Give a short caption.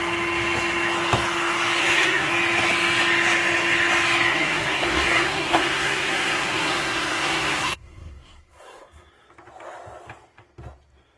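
Vacuum cleaner running steadily with a constant hum, sucking up sawdust from a freshly drilled hole in a wooden desktop, with a couple of small clicks along the way.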